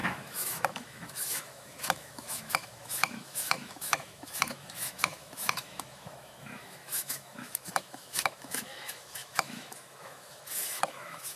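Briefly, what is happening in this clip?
Hand vegetable peeler scraping the skin off a green papaya in many short strokes at an uneven pace.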